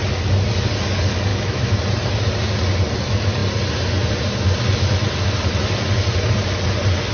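Green beans sizzling in a skillet over a high gas flame: a steady hiss over an even low hum.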